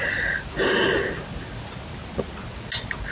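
A man's soft breathing, with one audible breath about a second in and a single sharp click near three seconds.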